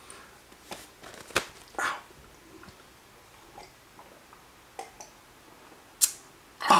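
Coffee being drunk from a mug in a small room: scattered light clicks and knocks, then a louder, short noisy sip with an exhale near the end.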